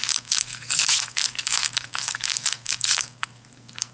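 Thin clear plastic bag crinkling and crackling as fingers handle it. The bag holds flatback pearls. The crinkling is dense for about three seconds, then mostly stops, with one small crackle near the end.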